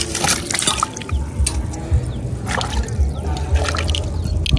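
Shallow seawater splashing and dripping as a hand works in a tide pool among the rocks, with scattered small clicks and knocks, the loudest about half a second in and near the end.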